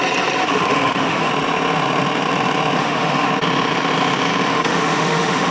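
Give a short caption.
Small motor-driven scroll saw running steadily as it cuts slots in a PVC plate.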